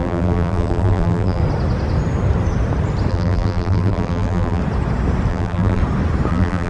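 Outdoor ambience: a steady low rumble with faint bird trills about one and a half to three and a half seconds in.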